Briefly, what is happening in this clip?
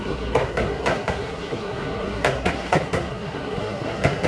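R160 subway train leaving the station and passing along the platform.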